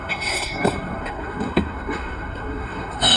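Steel brick trowel clinking and scraping against bricks and stiff mortar: a few faint clicks, then a louder ringing metallic scrape near the end.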